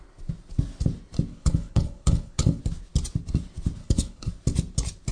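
Pastry blender chopping and scraping through flour and fat in a mixing bowl: a steady run of short thumps against the bowl, about three strokes a second, as the fat is cut into the flour for pastry dough.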